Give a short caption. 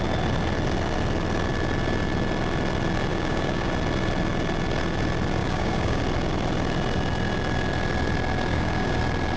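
Helicopter cabin noise in steady flight: engine and rotor running loud and unchanging, with a steady high whine over the rumble.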